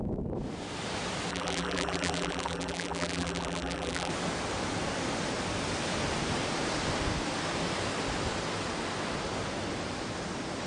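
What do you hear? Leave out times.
Steady, even rushing noise of wind and ocean, with no distinct splashes or calls in it.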